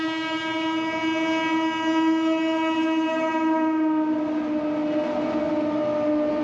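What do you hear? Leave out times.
An approaching train's horn sounds almost without a break.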